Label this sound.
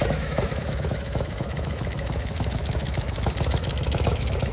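motorcycle engine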